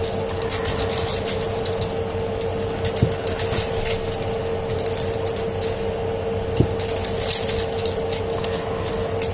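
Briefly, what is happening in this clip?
Irregular small clicks and crackles of a 3D-printed print-in-place octopus's plastic leg joints being worked up and down by hand, freeing joints that came off the print bed stuck. A faint steady hum runs underneath.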